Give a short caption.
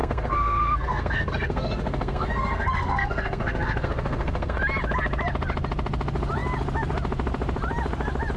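Light helicopter in cruise flight, heard from inside the cabin: its rotor and engine run steadily, a low drone with a rapid, even beating of the blades.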